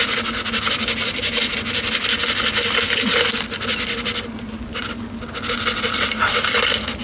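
Crispy fried onion strings being tipped out of a bowl and scattered onto a green bean casserole, a dense dry rustling crackle. It drops off about four seconds in and comes back briefly near the end.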